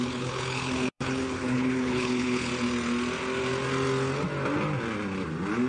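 Pickup truck engine at high revs, held steady for several seconds, then dropping and climbing again several times near the end as the throttle is worked in the mud. The sound cuts out completely for an instant about half a second in.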